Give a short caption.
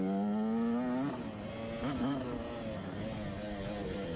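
Motocross dirt bike engine heard close up from on board, revving hard through the gears: its pitch climbs again and again and falls back at each shift, with a few brief throttle cuts where the level drops.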